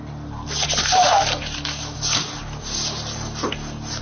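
Rustling and rubbing on a body-worn camera's microphone as the wearer moves and pushes through glass doors, in several hissing bursts over a steady low hum.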